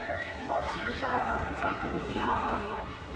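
Speech only: indistinct voices of people talking in a gymnasium, with no other clear sound.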